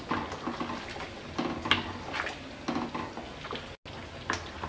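A spoon stirring a thick, simmering curry of baby potatoes and boiled eggs in a pan, with irregular scrapes and knocks against the pan and wet sloshing of the gravy.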